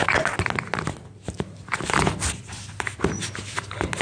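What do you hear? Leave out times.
Footsteps on carpet with scattered knocks, thuds and rustling handling noise.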